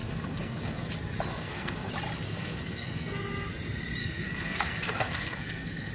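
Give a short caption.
Muddy shallow water trickling and sloshing as hands grope through it and the mud beneath.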